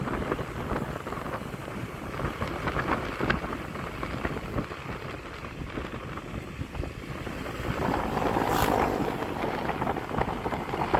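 Road and wind noise from a moving vehicle, with wind buffeting the microphone. The noise swells briefly to a louder whoosh about eight and a half seconds in.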